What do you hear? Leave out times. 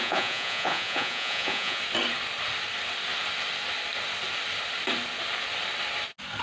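Chopped onions sizzling as they fry in oil in a pan. The sizzle is loudest just after they go into the hot oil.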